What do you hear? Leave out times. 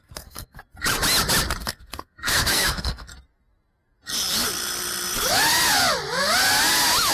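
FPV drone's brushless motors firing in a string of short, loud bursts while the upside-down quad struggles against the ground to flip itself over after a crash. After a short pause it spins up into a steady high whine, the pitch rising and falling with the throttle as it flies off.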